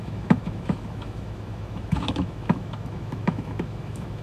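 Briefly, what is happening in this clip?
Scattered small clicks and taps of hands pushing wire connectors together and handling plastic parts.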